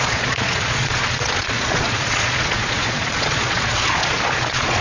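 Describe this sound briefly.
Rain falling steadily on tree foliage: an even hiss with many scattered sharp drip ticks.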